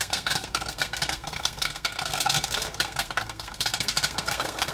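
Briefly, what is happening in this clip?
Kettle corn popping hard in a popcorn machine's heated kettle.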